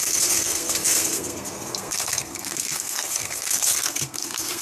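Clear plastic packaging bags crinkling and rustling as they are handled, with a run of quick, irregular crackles in the second half.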